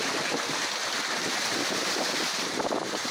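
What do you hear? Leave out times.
Wind on the microphone over the rushing water of a sailboat's wake at about 8 knots: a steady, loud hiss.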